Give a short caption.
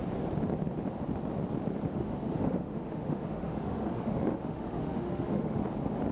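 Wind rushing over the onboard microphone of a Formula One tunnel-hull powerboat running at speed, mixed with the rush of water spray and the noise of its outboard engine, steady and loud throughout.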